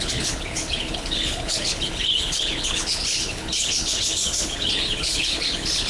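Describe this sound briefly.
Many small birds chirping and twittering continuously, with a faint steady hum underneath.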